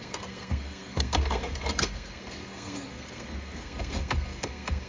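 Scattered plastic clicks and low knocks of a Jeep Wrangler's radio head unit being handled and shifted in its dash opening, with a cluster of clicks about one to two seconds in.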